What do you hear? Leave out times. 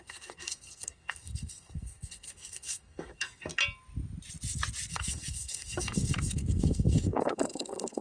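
Metal tools and carburetor fittings clinking and scraping as the hoses and parts of a Honda Dio scooter's carburetor are worked loose by hand, in many short, irregular clicks.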